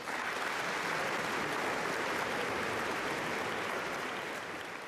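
Concert audience breaking into applause at the end of the piece: it starts suddenly out of near silence, swells to full clapping within about a second, and begins to fade near the end.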